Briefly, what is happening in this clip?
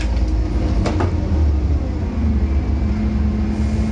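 Scania N230UD double-decker bus's five-cylinder diesel engine and drivetrain running as the bus drives along, heard from the upper deck.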